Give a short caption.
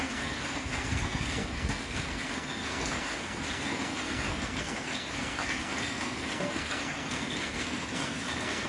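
Dense, continuous chorus of frogs and toads calling on a rainy night, a steady pulsing din.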